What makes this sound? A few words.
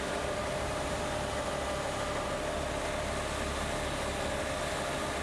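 bus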